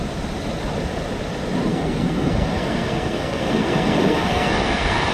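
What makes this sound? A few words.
ocean waves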